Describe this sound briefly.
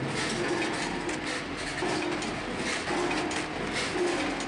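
Candy bagging machine and white belt conveyor running.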